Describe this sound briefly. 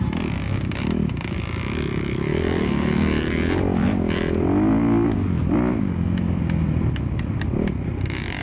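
Dirt bike engine heard from on board, revving up and dropping back over and over as the rider works the throttle and gears along a rough woods trail.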